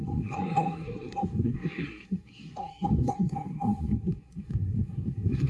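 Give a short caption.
A metal bell hung on a camel's neck clinks on one pitch in repeated clusters as the animal moves, among a herd of camels and goats.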